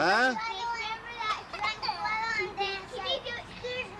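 Young children's voices calling out and chattering while playing, with one high cry that falls in pitch right at the start.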